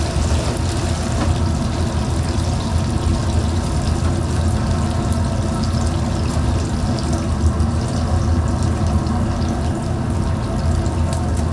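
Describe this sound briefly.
Hot oil sizzling in a deep fryer as battered foods fry: a steady hiss over a low hum.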